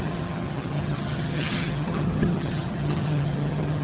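Steady low hum with a brief scrape of hand and tool on the excavator swing motor's housing a little under halfway through.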